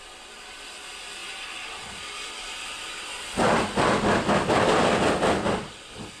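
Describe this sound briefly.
Steam locomotive pulling away.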